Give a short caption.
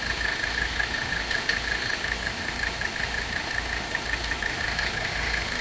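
Mercedes-Benz W126 300SD's five-cylinder turbodiesel idling steadily with a rapid, even diesel clatter.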